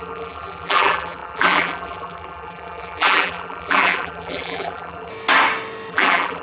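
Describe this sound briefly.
Empty two-post car lift rising.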